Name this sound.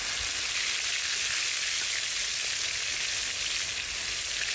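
frying oil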